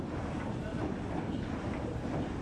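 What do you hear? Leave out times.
PS Waverley's three-cylinder triple-expansion diagonal steam engine running, a steady mechanical clatter of cranks and rods turning.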